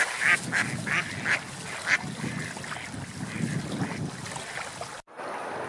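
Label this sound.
duck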